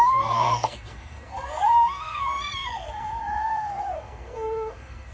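A tired seven-month-old baby fussing: a long whiny cry that rises and falls, starting about one and a half seconds in, with shorter whimpers before and after it.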